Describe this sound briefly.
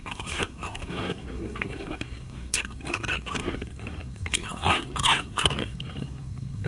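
Blended ice being chewed and crunched in the mouth, picked up close on an earphone microphone.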